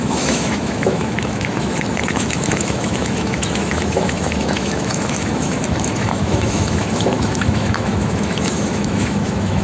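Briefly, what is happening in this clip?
Two tabby cats, a mother and her kitten, chewing and licking up soft cat food: irregular small wet clicks and smacks over a steady background hiss.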